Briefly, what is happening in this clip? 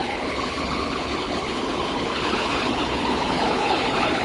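AMY light-rail train on the Ampang Line pulling away from the station. A steady low hum and three short high beeps come first.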